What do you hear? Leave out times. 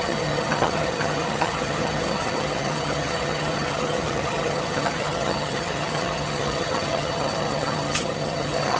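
Numatic Hetty cylinder vacuum cleaner running steadily, a constant motor hum and whine over the rush of suction as the hose nozzle is worked over carpet. A few sharp knocks and clicks from the nozzle come through now and then.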